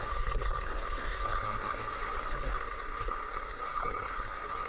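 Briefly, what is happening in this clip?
Go-kart engine running at speed as the kart laps the track, its pitch rising and falling slightly through the corners, over a steady low rumble.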